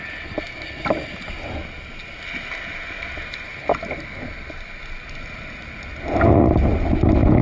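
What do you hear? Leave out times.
Underwater sound picked up by an action camera in its waterproof housing: a steady faint wash of water noise.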